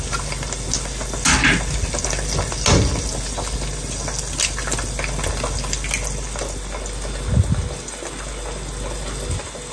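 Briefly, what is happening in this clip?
Eggs frying in holes cut in bread slices in a nonstick pan: a steady sizzle with small crackles, broken by several sharp clicks or taps.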